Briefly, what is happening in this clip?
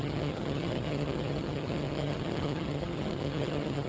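Kawasaki motorcycle engine under way, its pitch rising as it accelerates.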